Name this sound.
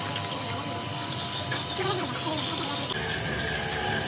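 water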